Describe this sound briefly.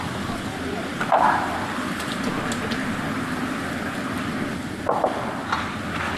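Wooden spatula stirring a stiff grated mixture in a stainless steel bowl, with a few sharp knocks of the wood against the metal.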